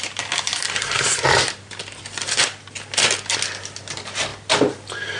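Thin plastic bag crinkling and rustling in irregular bursts as plastic model-kit sprues are handled in and out of it.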